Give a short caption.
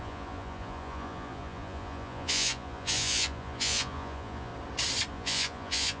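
Sandpaper rubbed by hand over a primed metal stapler handle.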